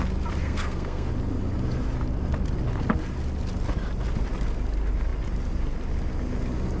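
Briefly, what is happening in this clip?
Mountain bike rolling fast down a rough trail: steady wind noise on the action camera's microphone and tyre rumble, with frequent short knocks and rattles from the bike over rocks and roots.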